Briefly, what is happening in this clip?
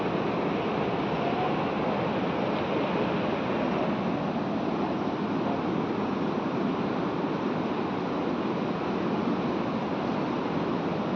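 Steady rushing of a swollen, muddy mountain river in spate after days of heavy rain.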